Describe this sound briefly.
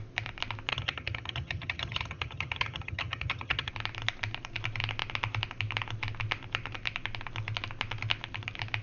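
Continuous fast typing on a Rama Thermal SEQ2 mechanical keyboard with lubed Glorious Lynx linear switches and PBT keycaps, tape-modded and foam-dampened: a dense, even stream of key clacks.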